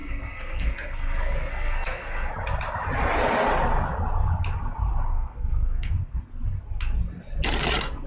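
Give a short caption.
Hands handling small parts and cables inside an opened laptop: scattered clicks and light taps of plastic and metal.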